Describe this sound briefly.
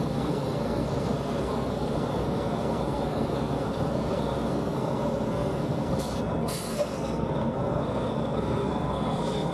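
Semi truck's diesel engine running steadily while the tractor backs under a trailer.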